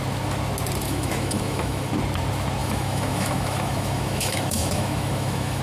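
Scattered small clicks and ticks of a precision screwdriver prying and scraping at an infrared thermometer's circuit board and plastic parts, with one sharper click a little before the end. A faint steady hum of fans runs underneath.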